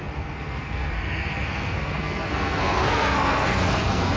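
Street traffic: a passing vehicle's tyre and engine noise growing steadily louder, over a low rumble of wind on the microphone.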